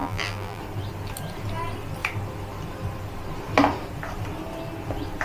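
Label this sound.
kitchen utensils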